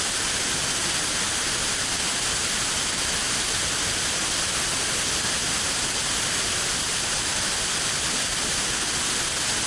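Steady, even hiss at a constant level, strongest in the upper range, with no distinct events.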